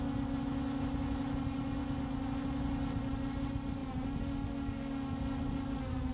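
Hubsan H501S quadcopter's four brushless motors and propellers whining steadily in flight, picked up by a camera mounted right under the drone. The pitch holds level and wavers slightly near the end.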